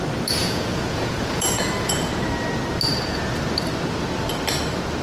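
Glass laboratory glassware, a pipette and test tubes, clinking about eight times while a solution is pipetted. The clinks are short and sharp, and several ring briefly.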